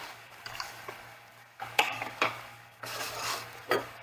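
Kitchen utensils and jars being handled on a countertop: a few sharp clicks and knocks with some rubbing between them, over a faint steady hum.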